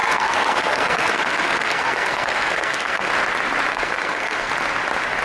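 Crowd applauding, many people clapping at once, the clapping gradually thinning and getting quieter.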